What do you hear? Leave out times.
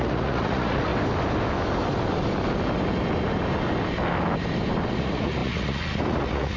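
Yamaha XSR125's 125 cc single-cylinder four-stroke engine running steadily.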